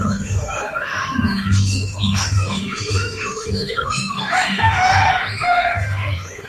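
Chickens clucking, with a rooster crowing about four and a half seconds in.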